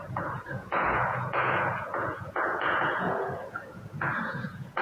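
Chalk writing on a chalkboard: a string of about six sharp taps, each trailing into a short scratch as a word is written.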